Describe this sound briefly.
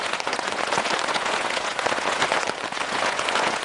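Steady rain falling, a dense, even patter of drops with no let-up.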